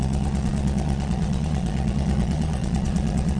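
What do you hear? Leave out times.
Honda Shadow VT1100's V-twin engine idling steadily through a freshly refitted, mocked-up custom exhaust just after starting.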